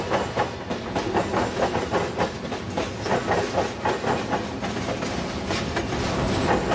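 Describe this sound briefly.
Freight train cars rolling past close by: steel wheels clacking in a steady rhythm over the rails.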